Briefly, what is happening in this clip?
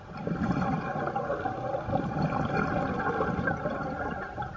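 Scuba breathing underwater through a regulator.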